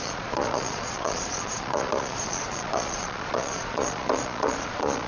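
A stylus tapping and sliding on the glass of an interactive touchscreen board during handwriting. Irregular short taps, two or three a second, start about half a second in over a faint hiss.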